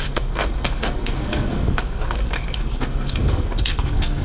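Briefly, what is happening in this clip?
A mouthful of pizza being chewed close to the microphone: many small wet mouth clicks and soft crunching, over a steady low hum.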